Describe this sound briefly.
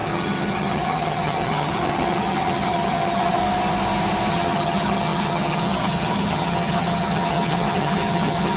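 Plastic sheet extrusion line machinery running: a loud, steady mechanical drone with a few steady whining tones.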